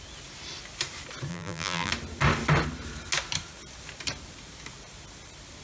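Milwaukee M18 lithium-ion battery pack being unlatched and slid off the charger's plastic bay and handled: a cluster of hard plastic clicks and knocks about one and a half to three seconds in, the loudest two close together, then a few lighter ticks.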